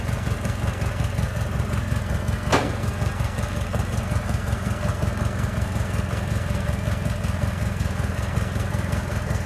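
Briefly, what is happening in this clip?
Small engine of a zero-turn riding mower idling with an even, rhythmic beat.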